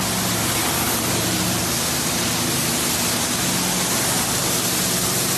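Carpet-cleaning hot-water extraction wand being worked over carpet: a steady rushing hiss of vacuum suction and spray, with a low machine hum underneath.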